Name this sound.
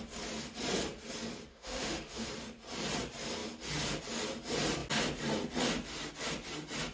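hand saw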